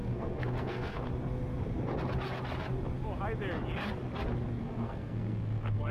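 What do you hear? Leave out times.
2005 Suzuki GSX-R1000 inline-four with a full Yoshimura exhaust running at a steady cruise, its engine note holding nearly constant pitch.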